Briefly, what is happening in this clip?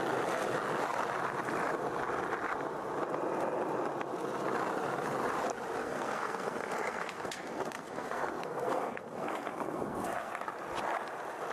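Skateboard wheels rolling over rough concrete, a steady gritty rumble broken several times by sharp clacks of the board popping, landing and grinding a ledge.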